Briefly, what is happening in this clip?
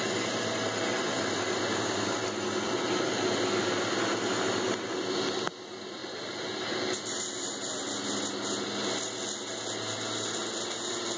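Small metal lathe running steadily, drilling into a spinning metal workpiece from the tailstock: motor and spindle noise with the cutting sound of the drill.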